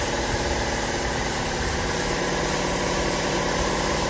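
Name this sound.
air compressor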